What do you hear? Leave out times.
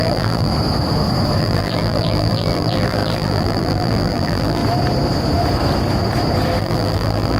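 Insects droning on one steady high note.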